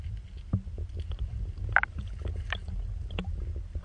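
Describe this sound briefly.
Low, steady rumble of river current heard through a camera submerged on the streambed, with scattered small clicks and ticks.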